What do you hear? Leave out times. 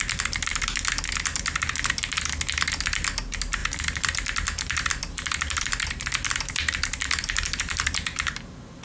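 Continuous typing on a Mars80 mechanical keyboard with lubed Kailh Box Jade clicky switches on an aluminum plate: a dense stream of sharp key clicks with a few brief pauses. It sounds faint and muted because the microphone is far from the keyboard.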